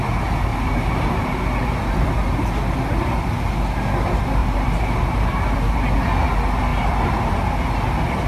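Kochi Metro train running steadily along its elevated track, heard from inside the coach: an even rumble and rush of running noise that holds level throughout.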